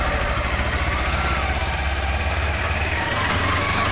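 Kawasaki Versys-X 300's parallel-twin engine running as the motorcycle is ridden, under a steady heavy low rumble of wind on the camera microphone.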